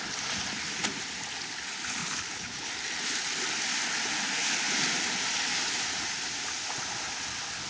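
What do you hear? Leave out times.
Sea water rushing and splashing along the hull of a sailing yacht under way, the bow wave's noise swelling and easing several times.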